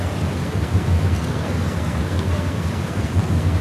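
Steady background noise, an even hiss with a low rumble underneath and no distinct events.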